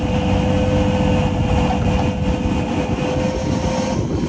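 Flatbed tow truck's engine running and its winch pulling a disabled SUV up the tilted bed, with a steady whine that stops about four seconds in.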